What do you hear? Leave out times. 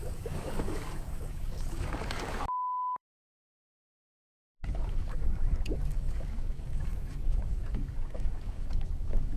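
Wind rumbling on the microphone over water splashing against a boat hull.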